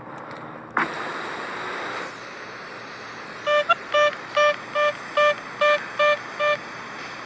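Bicycle horn beeping eight times in quick succession, about two and a half beeps a second, all on one steady mid-pitched tone, over outdoor background noise.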